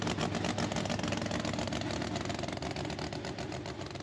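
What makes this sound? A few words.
race car engine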